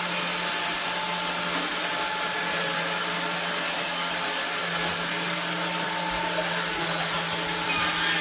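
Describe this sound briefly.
Triumph 900 Premium (Altai-3 Prof 900) band sawmill, with a 15 kW electric drive, sawing through a log as the saw head travels along it: a steady hum with a few held pitches over the noise of the blade in the wood.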